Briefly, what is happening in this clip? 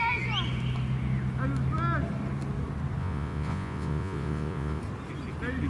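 Scattered shouts and calls of young players across a soccer pitch, short bursts of voice heard at a distance.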